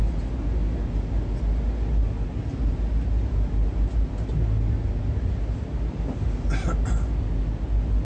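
Steady low rumble of a moving passenger train, heard from inside its glass-domed observation car. A brief sharper, higher sound cuts in about six and a half seconds in.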